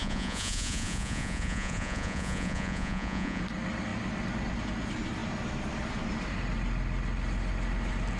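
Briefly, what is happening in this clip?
Inside a Solaris Urbino 12 city bus: the engine and drivetrain run steadily under a heavy low rumble of road noise.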